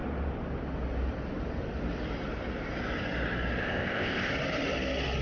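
A road vehicle in the street, growing louder over the last few seconds as it nears, over a steady low rumble.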